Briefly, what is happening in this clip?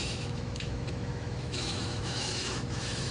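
Utility knife blade slitting packing tape and cardboard along a box seam in several scratchy strokes.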